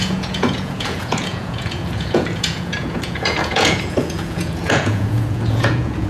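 Steel screw clamps and a lever bar being worked against a steamed oak plank on a wooden boat hull: irregular sharp metallic clinks and clanks, about eight of them, over a steady low hum.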